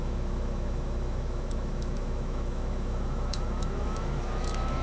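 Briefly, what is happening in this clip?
Sharp metallic clicks and ticks of a lock pick working the pin stack of a Master Lock No. 230 pin-tumbler padlock under light tension.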